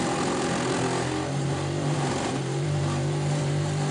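A power tool cutting an opening through the inner wall of a school bus. Its motor starts abruptly and then runs at a steady, loud pitch, with the cutting noise over it.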